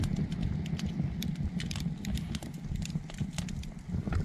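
Split firewood burning in an open fire pit, crackling and popping in irregular sharp snaps, several a second, over a steady low rumble.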